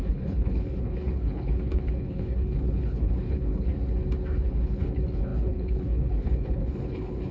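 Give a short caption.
Cabin noise of an Airbus A321neo taxiing: a steady low rumble of the airliner rolling along the taxiway, with a steady hum running through it.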